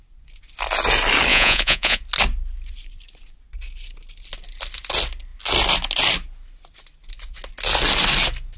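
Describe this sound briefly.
Velcro strips being ripped apart one after another.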